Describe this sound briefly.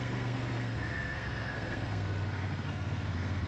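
Royal Enfield Interceptor 650's 648 cc parallel-twin engine through its stock exhaust, running steadily at low riding speed.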